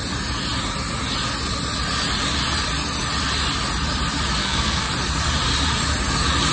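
Iwata spray gun fed at 20 PSI through a regulator, spraying waterborne basecoat: a steady hiss of compressed air and atomised paint.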